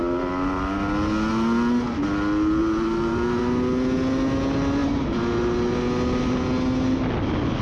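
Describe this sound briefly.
Two-stroke Beta RR enduro motorcycle engine accelerating hard up through the gears. Its pitch rises in each gear and drops back at each shift, again and again.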